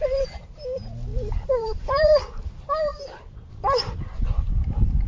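Dog giving a string of short, high-pitched yelping cries, several close together at first and then spaced out, ending about three and a half seconds in.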